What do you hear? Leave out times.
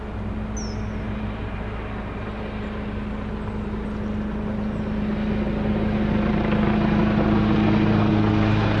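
Leonardo AW139 twin-turbine helicopter climbing after take-off, its rotor beat and turbine whine running steadily.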